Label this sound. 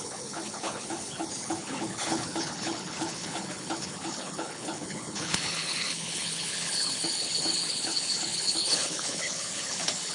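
hiss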